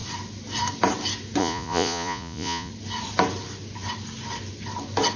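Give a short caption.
Wooden spatula stirring a thick onion-tomato-coconut masala in a nonstick kadai.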